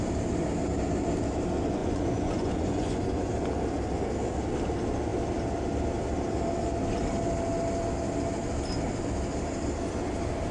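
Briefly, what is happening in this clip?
Diesel-electric locomotive heard from inside its cab, moving at low throttle: a steady engine drone and rolling noise with a steady whine over it.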